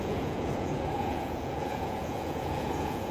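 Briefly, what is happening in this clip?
81-540.2 metro car running between stations, heard from inside the car: a steady, loud rumble of wheels and running gear on the rails.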